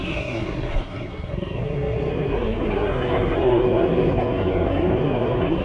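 Yamaha automatic scooter's engine running under way, heard from the saddle with wind and road noise. Its note shifts at first, then holds steady and grows louder from about two seconds in as the scooter picks up speed. A single knock comes about a second in.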